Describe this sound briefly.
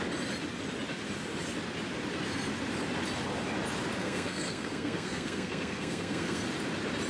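Loaded Florida East Coast Railway rock hopper cars rolling past at close range: a steady rumble of steel wheels on rail with light, repeated clicking from the trucks.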